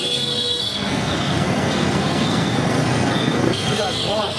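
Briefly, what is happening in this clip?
Busy street traffic: motorbike and car engines running steadily with horns tooting several times, and voices in the street.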